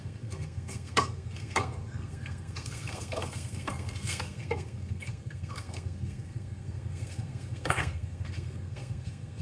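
Metal utensil stirring in a stainless steel pot, clinking and scraping against the pot in irregular knocks, the loudest about a second in and near eight seconds, over a steady low hum.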